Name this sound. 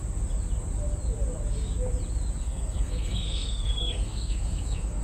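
birds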